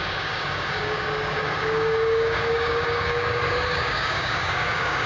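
Airbus A330-243's two Rolls-Royce Trent 772B turbofan engines running at taxi power as the jet turns, a steady jet roar with a faint whine that edges up in pitch from about a second in and fades near the end.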